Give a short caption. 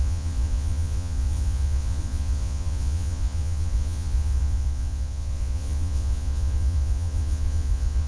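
Domestic cat purring close to the microphone.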